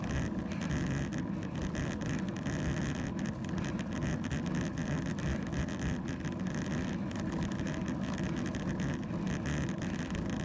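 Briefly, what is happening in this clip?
Steady rumble and rush of wind and tyre vibration on asphalt, picked up by a bicycle-mounted action camera while riding.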